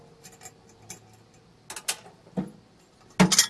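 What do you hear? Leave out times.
Power drill boring through the steel plate of an old lawnmower blade.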